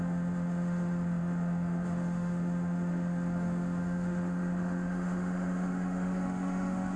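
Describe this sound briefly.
Kawasaki ER-6n's parallel-twin engine running while riding at road speed. Its pitch rises slowly.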